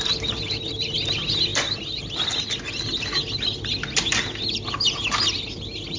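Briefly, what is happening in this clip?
A crowd of newly hatched chicks peeping continuously and densely, with scattered short clicks and a faint steady hum underneath.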